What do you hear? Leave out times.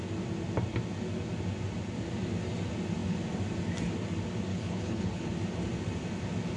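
A steady low hum with scattered light clicks and taps, from a chayote being trimmed with a crinkle-cut knife and peeled with a hand peeler over a cutting board.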